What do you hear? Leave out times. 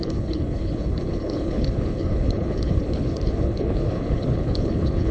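Bicycle riding noise: wind rumbling on the camera microphone and tyres rolling on pavement.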